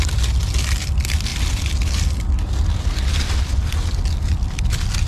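Dry leaves and twigs crackling and crunching as they are gathered up by hand, a dense run of small crackles over a steady low rumble.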